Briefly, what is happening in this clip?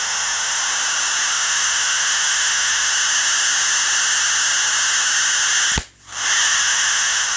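High-voltage arc from a flyback transformer lead drawn to a metal chassis.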